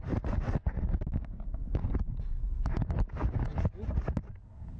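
Irregular knocks, bumps and rustling from a helmet-mounted camera being handled and moved, with low rumbling underneath.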